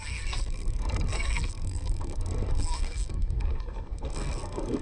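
Shimano Stradic Ci4+ spinning reel being cranked to wind in a hooked largemouth bass, with a low rumble underneath.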